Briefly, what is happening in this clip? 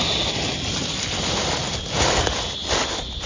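Insects chirping in a steady, high, pulsing band throughout.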